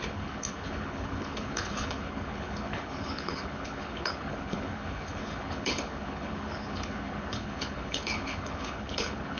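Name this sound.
cutlery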